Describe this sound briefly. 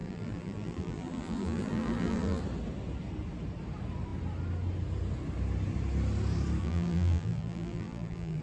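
City road traffic: vehicles going by with engine rumble and tyre noise.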